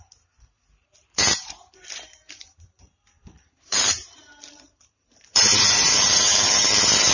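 Two short hissing bursts, then an electric tattoo machine starts with a steady loud buzz about two seconds before the end.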